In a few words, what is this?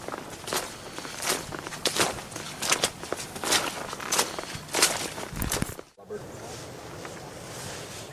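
footsteps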